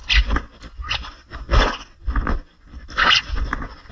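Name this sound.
footsteps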